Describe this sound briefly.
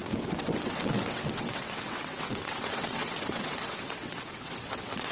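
Steady heavy rain falling on a wet road and surroundings.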